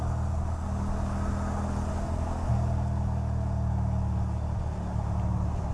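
2006 Ducati Monster 620's air-cooled L-twin engine running steadily at highway cruising speed, over a constant rush of wind and tyre noise on the wet road. The engine note shifts slightly about two and a half seconds in.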